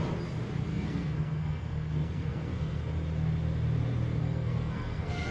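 A steady low rumble with a mechanical hum, and a brief higher-pitched tone about five seconds in.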